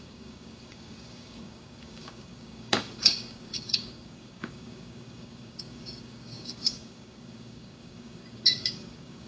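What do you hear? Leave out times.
Metal parts of a single-spring mechanical seal (sleeve, spring and seal rings) clinking and tapping against each other as they are handled and fitted together by hand: scattered sharp clinks with a short ring.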